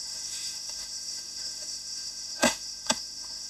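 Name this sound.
insects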